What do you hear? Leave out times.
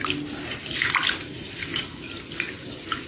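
A hand swishing and rubbing split black gram with skins in water in a steel plate, washing the lentils: irregular sloshing and splashing.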